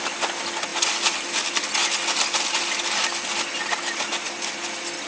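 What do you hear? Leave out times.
Bedding rustling and flapping as a duvet and pillows are shaken and arranged on a bed, in irregular scratchy bursts.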